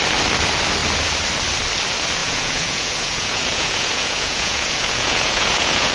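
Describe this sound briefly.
Heavy rain pouring steadily onto a rooftop garden, an even hiss of falling water and drops hitting surfaces.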